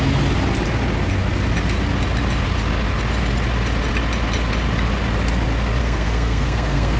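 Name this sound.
machinery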